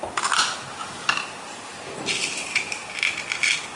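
Small metallic clicks from the opened mechanical counter's mechanism being handled: one sharp click about half a second in, another a little later, then a run of lighter clicks with a faint metallic ring in the second half.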